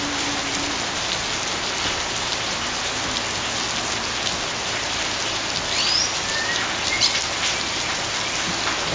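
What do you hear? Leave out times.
Steady rain falling, an even hiss throughout, with a few short, high chirps breaking through now and then.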